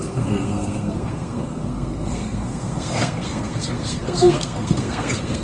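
Indistinct voices of people talking in the background over a low, steady rumble.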